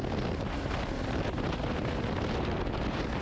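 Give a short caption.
Snowmobile engine running as the sled travels across snow, with wind buffeting the microphone.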